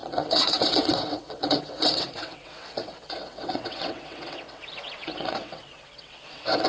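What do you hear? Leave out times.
African elephants working their trunks in a shallow, weed-covered waterhole.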